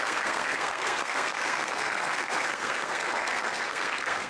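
Audience applauding, a dense steady patter of many hands clapping that dies away near the end.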